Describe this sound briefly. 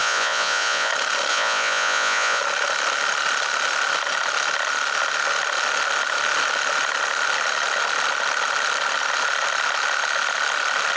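1917 Model T Ford's four-cylinder engine running steadily under load, pulling up a steep grade in high gear, heard from the driver's seat.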